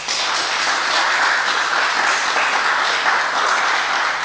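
Audience applauding in a room, a steady patter of many hands that dies away near the end.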